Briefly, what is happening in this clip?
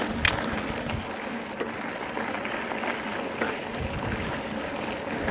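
Mountain bike rolling over a dirt trail, heard from a helmet or bike camera: a steady noise of tyres on dirt, with scattered clicks and knocks from the bike over bumps.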